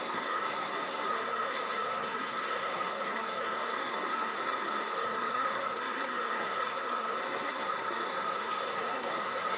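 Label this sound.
drill press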